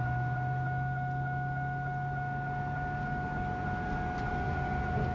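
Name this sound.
car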